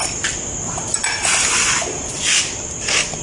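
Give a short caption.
Scattered light clicks and small metallic taps from hands handling the opened Mitsubishi 4D32 diesel injection pump, over a steady high-pitched chirr of crickets.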